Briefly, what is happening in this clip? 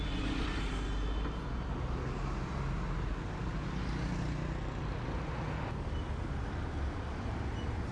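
Busy city street traffic on wet roads, a steady wash of passing cars and buses.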